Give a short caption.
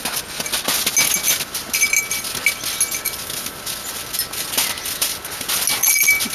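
Two dogs playing in snow: scattered light footfalls and scuffs, with a few short metallic jingles of collar tags.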